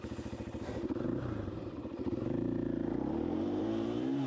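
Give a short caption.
KTM 500 EXF's single-cylinder four-stroke dirt-bike engine running at low revs.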